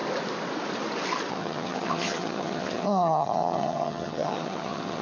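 Mountain stream water rushing steadily. About two and a half seconds in, a single pitched sound, the loudest thing here, falls in pitch and fades over about a second.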